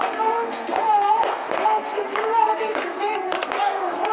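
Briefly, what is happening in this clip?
Fireworks going off.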